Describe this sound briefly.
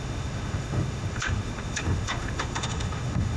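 Scattered light clicks and ticks of a just-landed fish and its metal spoon lure being handled on the line.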